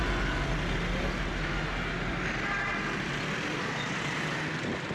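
City road traffic heard from inside a moving vehicle: steady engine and road noise with a heavy low rumble that eases off about three and a half seconds in.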